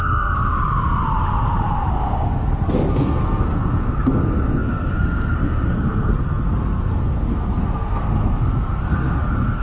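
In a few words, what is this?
siren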